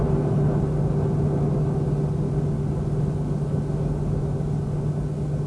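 Boeing 737 cabin noise heard from inside the plane: a steady jet-engine hum with a constant low drone, cutting in suddenly right at the start.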